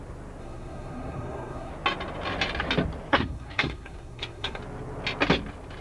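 Knocks and clatter of hands rummaging in a dresser's lower cupboard and pulling out a small wooden box, in irregular clusters loudest in the middle of the stretch. A low steady hum lies underneath.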